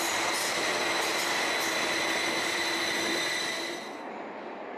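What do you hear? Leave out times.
Light-rail car running through an underground tunnel into a station, heard from inside the car.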